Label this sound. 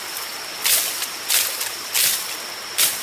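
knocking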